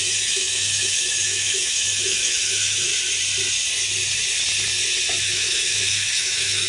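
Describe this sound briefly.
Kitchen mixer tap running steadily into a stainless-steel sink.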